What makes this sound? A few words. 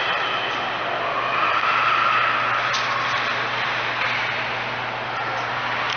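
room tone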